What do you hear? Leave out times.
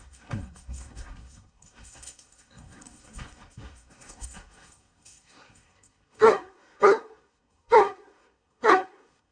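Six-month-old Bernese Mountain Dog puppy barking in play.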